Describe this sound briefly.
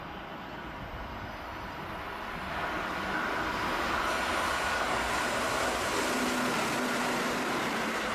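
Two Keihan electric trains pass through the station at speed without stopping. The first is a Keihan 8000 series.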